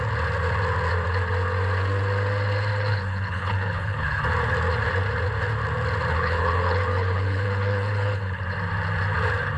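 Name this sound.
race car engine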